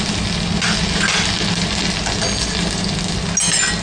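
Finely chopped garlic and grated ginger sizzling in hot ghee in a small iron kadhai while the tadka (tempering) is made, with a few sharp crackles, the loudest cluster near the end.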